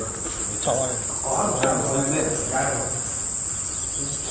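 A steady, high-pitched insect chorus, holding one unbroken tone with a faint pulsing above it.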